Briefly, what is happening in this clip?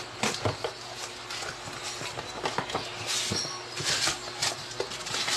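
Plastic air-column packaging crinkling and a cardboard box being handled as a boxed inverter is unpacked: irregular crackles and clicks, some louder than others, over a faint steady hum.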